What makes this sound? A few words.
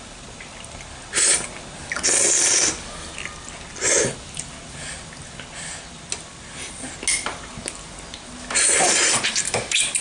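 baby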